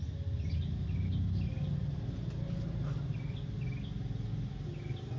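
Low, steady rumble of a motor vehicle, louder for a moment about a second in, with a short high chirp repeating about twice a second over it.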